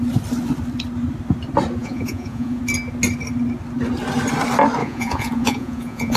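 A thin metal stirrer clinking against a ceramic coffee mug in scattered taps as coffee is stirred, with a brief rustle of plastic wrapping about two-thirds of the way through and a steady hum underneath.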